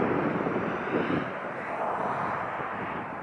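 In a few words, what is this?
road traffic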